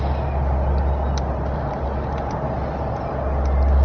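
Electric coolant pump of a BMW N52 straight-six running during the coolant bleed procedure, a steady low hum with faint scattered clicks as air is forced out of the cooling system.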